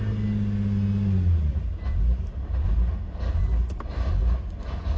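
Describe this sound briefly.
2015 Nissan GT-R's twin-turbo V6 being started on a Cobb Stage 1+ Big SF intake tune.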